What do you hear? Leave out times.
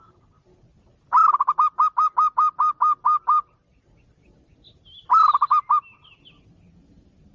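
Zebra dove (perkutut) lure call.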